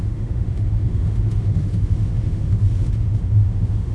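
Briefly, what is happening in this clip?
Low, steady rumble of a car driving slowly, heard from inside the cabin.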